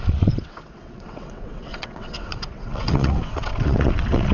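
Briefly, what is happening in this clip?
Wind rushing over the camera microphone and the tyres of a Pivot Phoenix carbon downhill mountain bike rolling over a dry gravel dirt trail, with scattered clicks and rattles of the bike.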